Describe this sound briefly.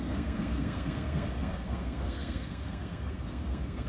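Tank cars and covered hoppers of a long mixed freight train rolling past over a road crossing: a steady low rumble of steel wheels on the rails.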